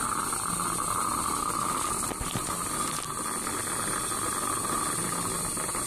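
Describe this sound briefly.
Steady hiss of a dental saliva ejector (suction tube) in the mouth.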